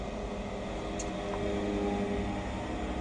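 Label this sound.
sewing machine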